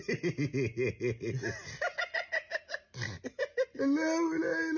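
A man's quick, stifled laughter in short rapid bursts. About four seconds in it gives way to one long, steady, held vocal note.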